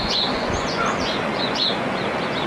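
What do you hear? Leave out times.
Steady rush of a fast-flowing river running over rocks.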